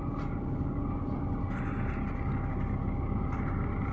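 Mercedes-Benz O405 city bus heard from inside the cabin while driving: a steady low engine rumble and road noise, with a thin steady whine.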